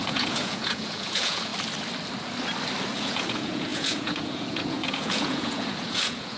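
Sailboat under way in rolling seas at night: a steady rush of water along the hull, with scattered sharp clicks and knocks.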